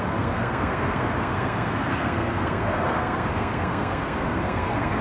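Steady hum of distant city traffic, an even rumble with no single vehicle standing out.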